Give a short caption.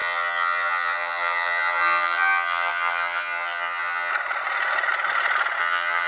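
A Digitrains sound chip in a model Class 25 diesel locomotive plays a diesel engine running steadily through the model's small speaker as the locomotive moves along the track.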